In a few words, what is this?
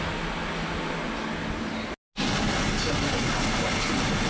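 frying food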